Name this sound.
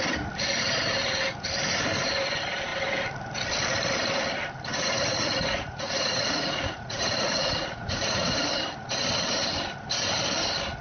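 wood lathe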